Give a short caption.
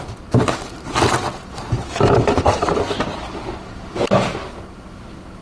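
Hands handling packaging: irregular taps, scrapes and rustles of a cardboard box and foam.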